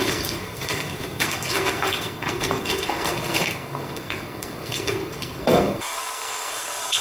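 Rustling of packaging and plastic sheeting with many small clicks as a new oil filter is unwrapped and handled. A single thump comes about five and a half seconds in, and a sharp click about a second later.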